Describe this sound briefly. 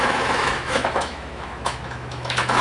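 Fingernails scratching and rubbing at the packing tape and cardboard of a shipping box, in rasping stretches.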